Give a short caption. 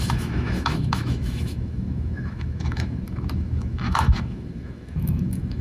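Handling noises as a smartphone and small lens-protector parts are moved about on a tabletop.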